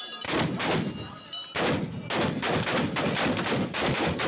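A ragged volley of many black-powder guns going off together, shot after shot overlapping continuously from about half a second in.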